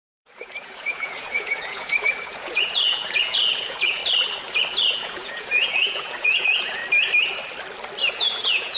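Garden birds singing: a run of short chirps and quick downward-sliding whistles, two or three a second, over a faint steady hiss. It starts suddenly about half a second in.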